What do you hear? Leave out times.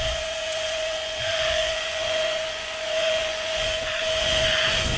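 Lubluelu 008 cordless stick vacuum switched on.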